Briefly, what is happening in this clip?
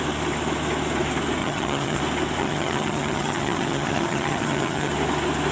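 Shibaura tractor's diesel engine running steadily while the tractor pulls a disc levee-building attachment through a flooded rice paddy.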